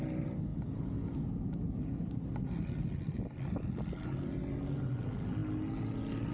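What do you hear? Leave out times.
A motor vehicle driving, its engine and road noise running steadily.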